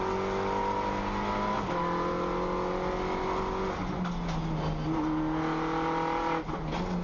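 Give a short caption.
Race car engine heard from inside the cabin, revving up hard and dropping sharply again and again as gears are changed, and sliding down when the driver backs off for corners. Occasional sharp knocks cut across it.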